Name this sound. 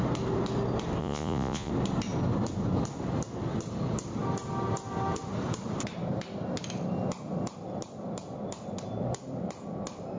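hammer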